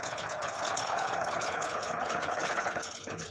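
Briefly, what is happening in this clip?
Masking tape being pulled off the roll and pressed onto cardboard.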